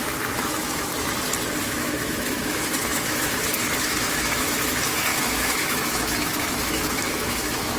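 Brown gravy pouring into a hot skillet over sautéed onions and a hamburger patty, with a steady sizzle from the pan.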